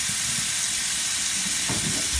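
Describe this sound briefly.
Kitchen mixer tap running steadily into a stainless steel sink.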